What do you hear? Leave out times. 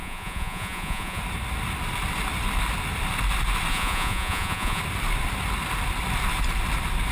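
Downhill mountain bike riding fast over a gravel and dirt track, heard from a helmet-mounted camera.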